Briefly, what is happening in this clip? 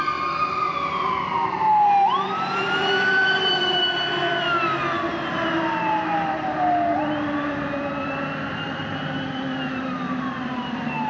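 Emergency vehicle siren wailing.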